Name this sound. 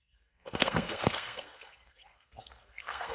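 fish splashing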